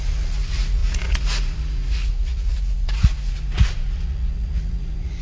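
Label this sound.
footsteps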